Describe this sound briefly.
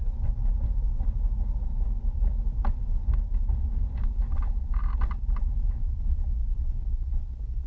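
Steady low rumble of a car driving slowly, heard from inside the cabin, with scattered small clicks and knocks.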